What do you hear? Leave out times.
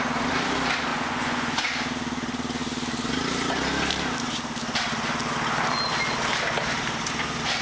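Forklift engine running as it works.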